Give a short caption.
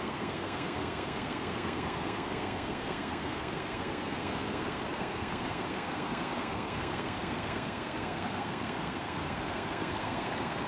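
River water rushing over rocks in whitewater rapids.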